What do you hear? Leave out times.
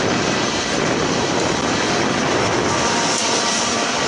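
Long freight train of covered hopper cars rolling past, a steady rumbling noise of wheels on rail.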